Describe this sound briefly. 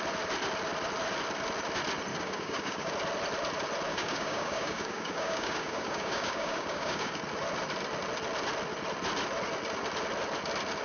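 Rail motorcar (speeder) running along the track, its engine and wheels making a loud, steady rapid rattle.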